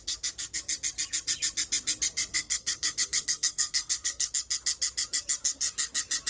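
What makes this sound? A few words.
budgie chick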